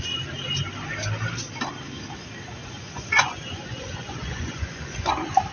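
A long steel ladle stirring chunks of ice in juice in a large steel pot: scattered clinks and knocks of metal against ice and the pot's side, with the liquid swirling. One knock about halfway through is sharper than the rest.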